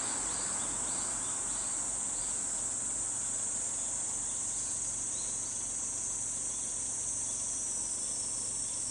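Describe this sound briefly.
A steady high-pitched drone of insects, with faint short chirps now and then.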